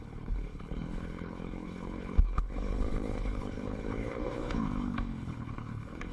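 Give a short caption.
SSR150 pit bike's four-stroke single-cylinder engine running under the rider, its pitch rising and falling again and again as the throttle is worked.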